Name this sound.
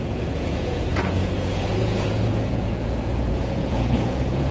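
traffic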